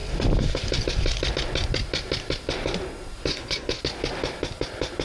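Paintball marker firing two rapid strings of shots, about six pops a second, with a short break about three seconds in.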